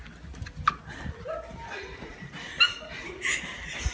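A young woman laughing and giving short, high-pitched squeals, the loudest about three seconds in, with a few sharp clicks mixed in.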